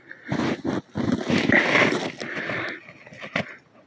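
Crunching and scuffing in snow in a few short rough bursts as a dog roots and bites at its plastic Frisbee buried in the snow, with a sharp click near the end.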